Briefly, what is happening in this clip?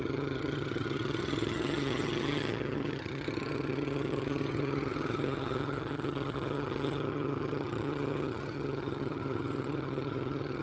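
Motorcycle engine running as the bike rides at low speed through town streets.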